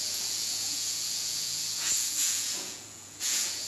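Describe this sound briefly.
A steady hum.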